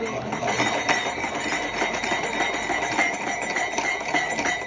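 Stemmed wine glasses swirled on a wooden tabletop, their glass bases scraping and rattling against the wood in a busy run of small irregular clicks, with light glass clinks. The swirling aerates the wine.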